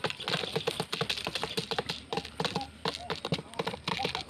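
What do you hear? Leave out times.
Pigeons pecking lentils out of a plastic jar: rapid, irregular sharp taps of beaks striking the plastic and the lentils.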